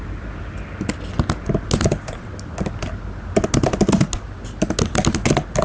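Typing on a computer keyboard: keystrokes in three short bursts with pauses between.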